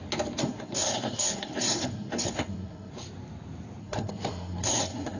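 Hand ratchet wrench with a socket clicking in short bursts as the window regulator's mounting bolts are tightened into the door's inner panel, with a quieter pause around the middle.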